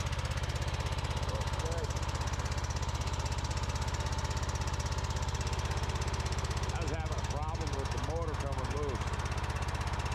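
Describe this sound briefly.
Air-cooled engine of a Craftsman snowblower starting.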